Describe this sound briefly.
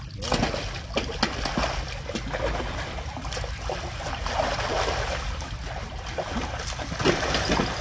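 Water trickling and splashing around a small boat.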